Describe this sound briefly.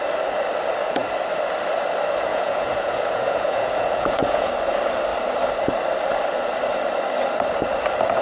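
Whitewater rapid rushing steadily, with a few brief sharp knocks scattered through.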